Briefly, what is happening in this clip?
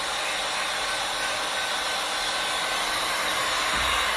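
Electric heat gun running steadily, its fan blowing hot air onto a heat-shrink tube to shrink it around a cable entry. A steady rush of air with a faint, even hum under it.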